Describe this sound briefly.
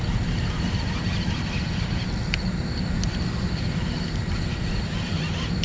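Steady low rumble of wind buffeting the microphone, with three faint ticks.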